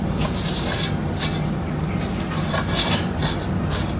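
Soft, scattered rustling and scraping as crumb-coated pickle spears are pressed by hand into an air fryer's perforated basket, over a low steady hum.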